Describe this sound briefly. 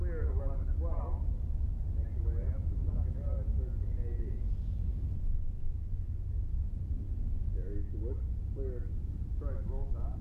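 Outdoor field ambience: a steady low rumble.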